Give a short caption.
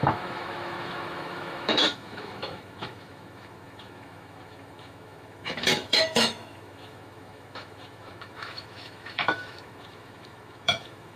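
Metal serving spoon clinking and scraping against a ceramic baking dish and bowl as a pasta bake is dished up, in a run of sharp clinks.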